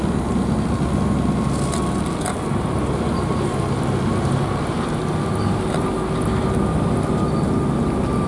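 Steady low engine rumble, with a faint steady hum above it and a few soft clicks.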